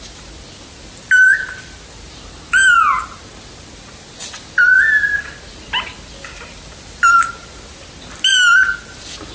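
Blind newborn kitten mewing: six short, high-pitched calls spaced a second or two apart, some falling in pitch. These are the calls of a kitten separated from its mother, trying to reach her to be fed.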